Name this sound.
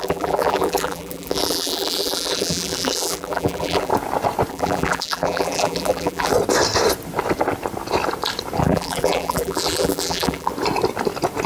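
eating noodles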